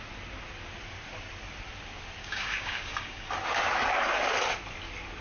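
Water splashing and sloshing in a plastic basin as a fish is washed and lifted out. There is a short splash about two and a half seconds in, and a louder splash lasting about a second near four seconds in.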